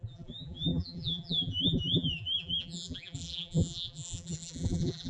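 Caged bullfinch (large-billed seed finch) singing: a run of quick down-slurred whistled notes, breaking into a fast buzzy trill about halfway through.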